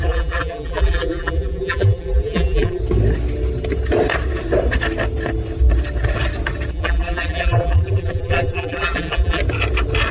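Irregular small clicks, taps and scrapes of the iPod nano's circuit board being handled and moved on a metal work surface, with the sharpest taps about one and a half and three and a half seconds in.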